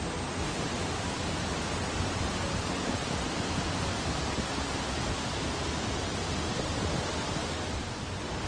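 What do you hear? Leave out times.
Waterfall pouring from a bridge into a canal.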